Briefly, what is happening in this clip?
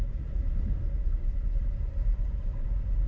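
Steady low running rumble of a moving passenger train heard from inside the carriage, with a faint constant hum over it.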